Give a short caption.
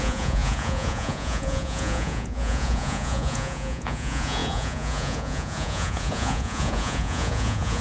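A whiteboard being wiped clean by hand with an eraser pad: a soft, dry rubbing in many quick back-and-forth strokes.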